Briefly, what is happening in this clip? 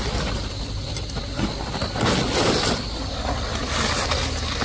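Insects chirping steadily in a high, rapidly pulsing trill.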